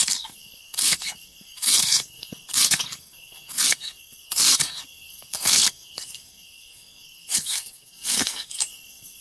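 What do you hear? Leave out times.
A steady high chirring of night insects such as crickets.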